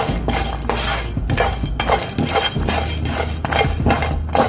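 A spatula stirring and scraping dry lentils, whole spices and coconut pieces around a nonstick pan as they dry-roast without oil, in repeated short scraping strokes about three a second.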